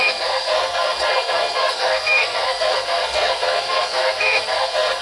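Ghost-hunting spirit box sweeping through radio frequencies: continuous choppy radio static, with a short lower beep followed by a higher beep, the pair repeating about every two seconds.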